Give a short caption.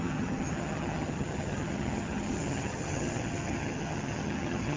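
Steady urban traffic drone.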